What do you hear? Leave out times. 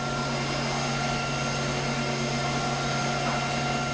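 ATC CNC router running as it machines wood: a loud, steady machine hum with several constant whining tones above it.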